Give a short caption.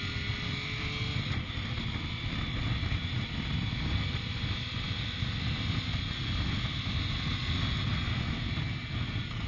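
Triumph Tiger 1050's three-cylinder engine pulling away and accelerating, its note climbing in pitch again and again as it runs up through the gears.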